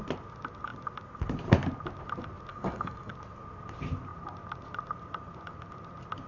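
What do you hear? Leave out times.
Maltese puppy's claws and paws tapping and pattering irregularly on a vinyl floor as it moves about, with a few louder taps.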